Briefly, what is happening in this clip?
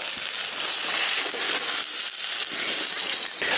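Meat sizzling with butter on a grill: a steady frying hiss with scattered crackles and pops.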